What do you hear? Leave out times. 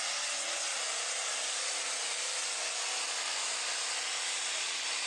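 Light super stock pulling tractor's turbocharged diesel engine running flat out as it drags the weight-transfer sled, a loud, steady, high-pitched scream.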